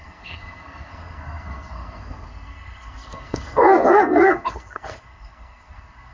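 A dog barking three times in quick succession, with a wavering pitch, a little past the middle.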